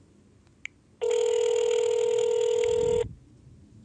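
Phone ringback tone over the speakerphone: a single ring of about two seconds, a steady low tone starting a little over a second in. It is the sign that the outgoing call is ringing at the other end and has not yet been answered. A faint click comes just before it.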